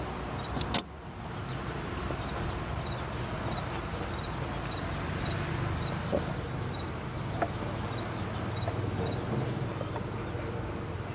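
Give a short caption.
Wooden coop pop door being unlatched and let down into a ramp.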